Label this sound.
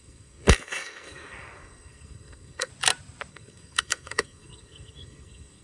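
rifle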